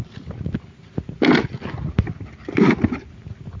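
Rustling and crunching of dry leaf litter and debris on the ground, with a few light knocks over a low rumble of handling or wind noise on a phone microphone. Two louder rustles come about one and a half and three seconds in, and the sound cuts off just before the end.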